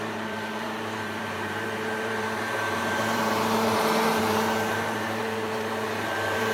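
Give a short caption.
Hoover Junior U1104 upright vacuum cleaner running, a steady motor hum with a high whine over it.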